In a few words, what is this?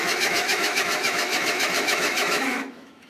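engine starter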